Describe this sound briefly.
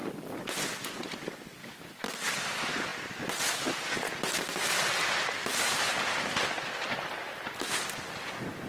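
Aerial firework shells from a Senatore Fireworks display bursting in quick succession.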